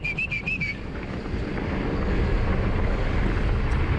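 Mountain bike rolling along a gravel forest road, with tyre noise and wind on the microphone. A quick run of short high chirps, about six or seven a second, sounds in the first second and starts again just before the end.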